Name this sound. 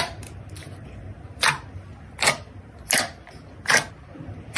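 slime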